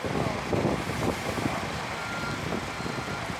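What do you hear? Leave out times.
Wind noise and outdoor bustle beside the shuttle coach.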